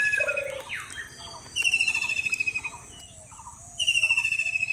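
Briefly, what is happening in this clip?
Birds calling.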